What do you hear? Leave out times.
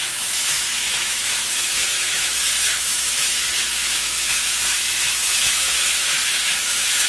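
Pork fried rice with peas and carrots sizzling in a hot pan while it is stirred with a silicone spatula.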